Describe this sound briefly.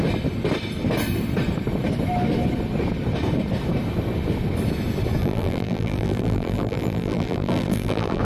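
Train running on the rails through a yard: a steady rumble, with the wheels clattering over rail joints and points at uneven intervals.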